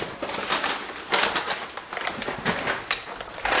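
Plastic snack bags crinkling and rustling as they are handled, in irregular bursts.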